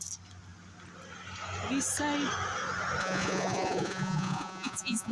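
A car overtaking close by on the road, its engine and tyre noise swelling over about two seconds and then fading as it drives away.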